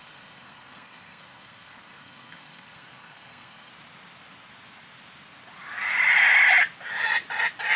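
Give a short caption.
Wild junglefowl clucking call sounded as a hunting lure.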